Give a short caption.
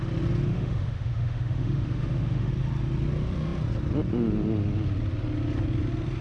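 Motorcycle engine running under way over a rough, rocky track, its low note rising and falling a little.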